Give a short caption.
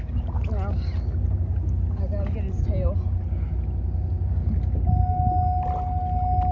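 Steady low rumble of wind and water around a small boat at sea, with faint voices now and then.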